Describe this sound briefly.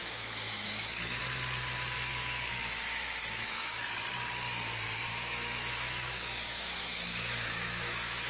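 Power sander running steadily as it sands body filler on a car door: an even hiss of abrasive on filler over the motor's whine, which wavers slightly in pitch.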